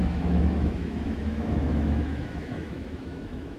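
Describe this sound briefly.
Street ambience: a low rumble on the microphone that comes and goes, with traffic on the road.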